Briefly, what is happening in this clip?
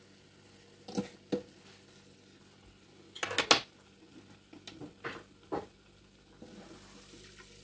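Kitchen handling sounds: scattered clinks and knocks of utensils and fried fish pieces against a glass baking dish and the deep fryer.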